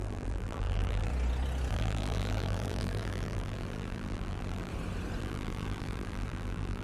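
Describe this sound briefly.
Road traffic on a busy town road: a continuous low rumble of car and motor engines and tyres.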